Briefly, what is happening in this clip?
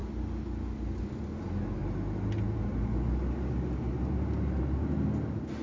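Cabin noise inside a moving articulated city bus: a steady engine and drivetrain hum with tyre and road rumble, swelling and easing a few times.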